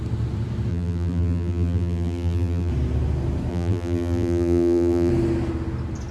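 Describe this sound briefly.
Low rumble of a large engine running steadily, its pitch drifting slowly up and down.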